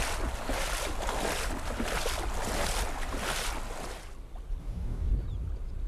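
Rhythmic splashing and swishing of shallow water, about two splashes a second, stopping about four seconds in. After that, low wind rumble on the microphone.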